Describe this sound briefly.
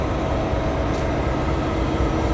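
Two ex-Conrail CSX diesel-electric locomotives idling: a steady low rumble with several steady hum tones above it, growing gradually louder.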